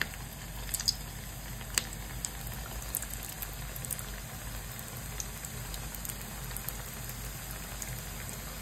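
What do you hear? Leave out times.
Hot oil sizzling and crackling around beef pastels (dough turnovers) frying in a pan.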